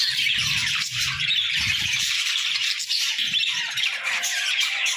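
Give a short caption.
A flock of budgerigars chattering steadily, a dense mix of warbling, chirps and squawks from many birds at once, with a few low bumps now and then.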